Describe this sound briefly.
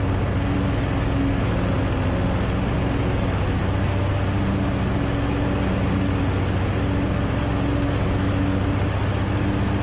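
Engine of a 2020 Hustler FasTrak 54-inch zero-turn mower running steadily while it cuts tall grass.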